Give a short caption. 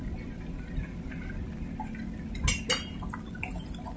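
Water splashing and trickling on a flooded railway track as a container freight train moves slowly through it, over a steady low rumble with scattered small clicks.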